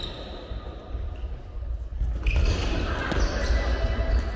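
Squash volleyball ball being struck and bouncing during play in a gymnasium, several sharp hits echoing in the hall, most of them in the second half, with a few brief high squeaks near the end and players' voices in the background.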